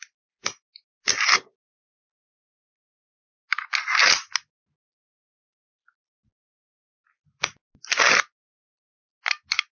Sound effects > Other mechanisms, engines, machines
Pocket Pistol magazine foley
Magazine reloading of a small pocket pistol. Includes multiple samples in one file